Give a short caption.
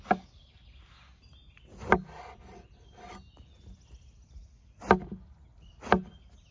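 Knife cutting through eggplant onto a wooden cutting board.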